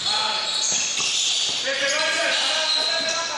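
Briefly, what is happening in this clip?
Basketball game in play: a ball bouncing on the court among players' calls and shouts, echoing in a large hall.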